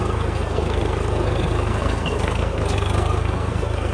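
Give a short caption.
Swaraj 855 FE tractor's three-cylinder diesel engine running steadily under load as it pulls a disc plough through the soil.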